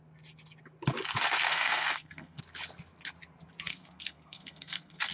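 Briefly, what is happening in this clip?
Trading-card pack wrapper and cards being handled.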